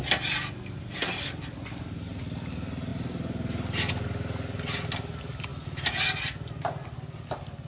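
A motor running with a steady low hum that swells in the middle and eases off, under a string of short splashing hisses as a ladle pours soup from a pot into a bowl.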